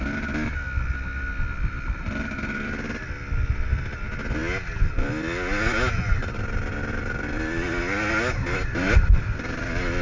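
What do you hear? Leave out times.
Kawasaki KX250 dirt bike engine under riding load, revs climbing and falling back again and again as the throttle is rolled on and off.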